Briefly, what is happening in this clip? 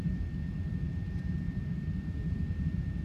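Steady low roar of an Airbus A380-800's four jet engines and airflow heard inside the passenger cabin during the climb-out, with a thin steady high tone throughout.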